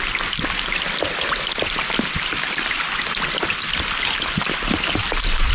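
Heavy rain falling on the surface of a mountain tarn: a dense hiss of countless small drop splashes on the water, with a low rumble building near the end.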